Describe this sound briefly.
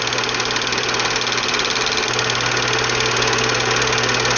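A steady mechanical running drone with a constant low hum, unchanging throughout.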